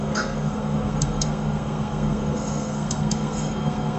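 Computer mouse clicking: three pairs of quick clicks, spaced about two seconds apart, over a faint steady electrical hum.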